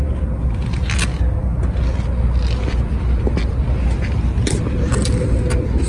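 Low steady background rumble with a faint hum, broken by a few soft clicks and rustles from the phone being handled while the person carrying it moves.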